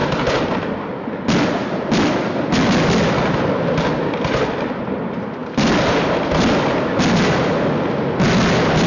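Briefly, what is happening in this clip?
Aerial firework shells bursting in rapid, overlapping volleys: a dense string of loud bangs.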